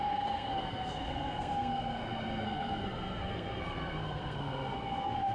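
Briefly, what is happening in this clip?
Running sound of a JR E231 series 800 subseries electric train, the so-called 'ghost inverter': a steady high tone over track noise.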